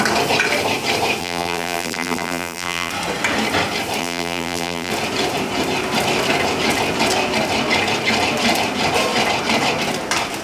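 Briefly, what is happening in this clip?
Sliced onions, green chillies and curry leaves sizzling in oil in a metal pan. A metal ladle stirs and scrapes through them, clinking and clattering against the pan over and over.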